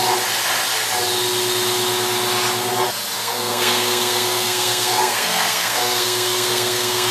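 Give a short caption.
Milling machine cutting a steel block with an indexable-insert milling cutter.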